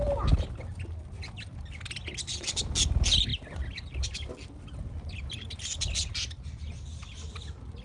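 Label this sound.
budgerigar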